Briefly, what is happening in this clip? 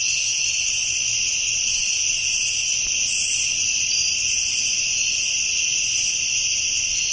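A steady, high-pitched chorus of insects, unchanging throughout, over a low rumble.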